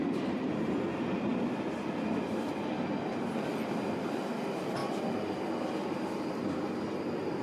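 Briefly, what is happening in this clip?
London Underground 1995 Stock train heard from inside the carriage, running out of the tunnel into the station and slowing, with a steady rumble of wheels on rail.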